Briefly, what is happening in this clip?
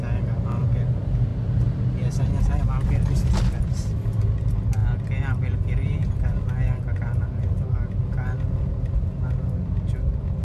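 Steady low rumble of a car's engine and tyres heard from inside the cabin while driving along a street.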